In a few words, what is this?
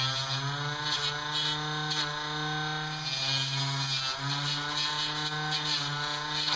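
electric motor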